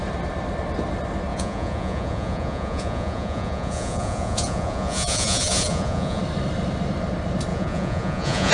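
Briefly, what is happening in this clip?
A string of railroad tank cars rolling slowly.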